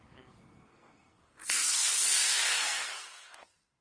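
Aerotech E-20-4 composite model rocket motor igniting with a sudden loud hiss about one and a half seconds in, burning steadily for about a second and then fading before it cuts off abruptly.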